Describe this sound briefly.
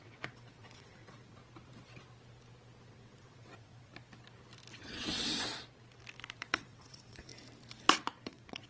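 Plastic blister packaging and its card backing being torn and pried open by hand. It crinkles and crackles in irregular bursts.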